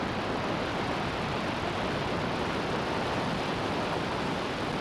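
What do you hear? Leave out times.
Wind rushing loudly over the onboard microphone of an open-cockpit Clubman racing car at speed, with its engine running steadily underneath.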